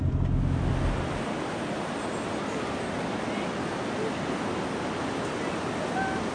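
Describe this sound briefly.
Car engine and road noise heard from inside the cabin while driving along a dirt road.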